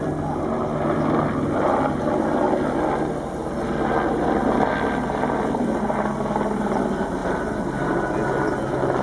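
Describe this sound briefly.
Lady Knox Geyser erupting: a loud, steady rushing of its jet of hot water and steam.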